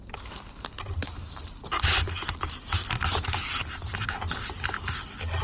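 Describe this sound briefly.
Footsteps crunching and rustling through dry leaf litter and twigs on the forest floor.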